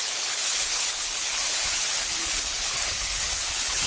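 Waterfall pouring down rock into a pool: a steady rushing hiss. From about a second in, an uneven low rumble comes and goes beneath it.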